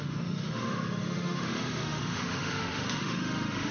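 A small engine running steadily, its low pitch holding even throughout.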